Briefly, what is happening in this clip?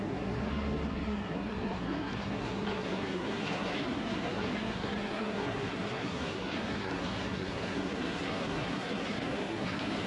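A vehicle driving slowly along a rough dirt ranch track: steady engine and tyre noise with rattling and many small clicks and knocks.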